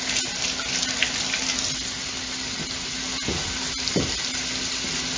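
Halved Brussels sprouts searing in a hot pan with their marinade: a steady frying sizzle over a low, steady hum.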